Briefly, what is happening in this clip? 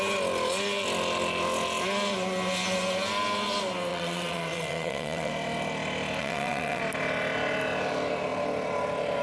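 Outboard motor of a small racing boat running flat out, a steady high-revving engine note.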